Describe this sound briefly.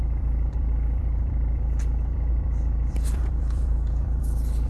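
Diesel car engine idling steadily, heard from inside the cabin as a low, even rumble.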